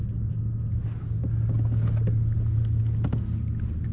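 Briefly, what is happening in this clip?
A steady low hum with a weaker overtone above it, with a few faint clicks.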